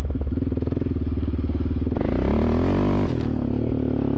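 ATV engine running, revving up with a rising pitch about two seconds in, then dropping back suddenly a second later.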